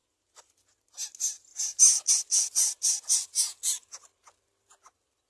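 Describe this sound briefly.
Greater coucal nestlings begging.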